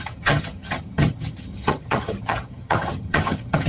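A deck of tarot cards being shuffled by hand: a soft, irregular run of faint card clicks, a few a second, over a low steady hum.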